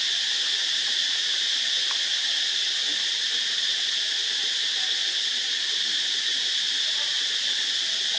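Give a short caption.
A steady chorus of insects: an even, high-pitched buzz that holds without a break.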